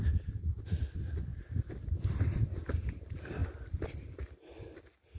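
A hiker scrambling up granite rock: footsteps and scuffs with heavy breathing. A low, fluttering rumble on the microphone dies down about halfway through.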